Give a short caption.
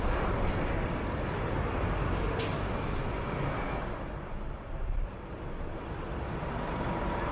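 City bus diesel engine running in street traffic.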